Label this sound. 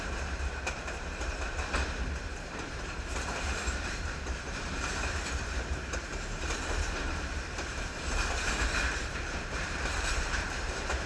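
freight train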